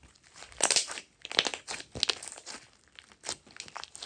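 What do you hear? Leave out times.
Glossy slime squeezed, pressed and stretched by hand, making sticky squelching sounds with many irregular sharp pops and clicks.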